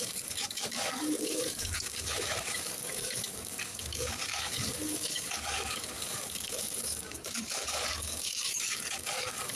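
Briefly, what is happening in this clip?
Dry sand-cement chunks crushed and crumbled by hand, with gritty crunching and grains and small pieces falling and scraping into a clay pot.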